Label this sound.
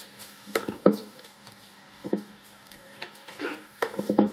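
wood knocks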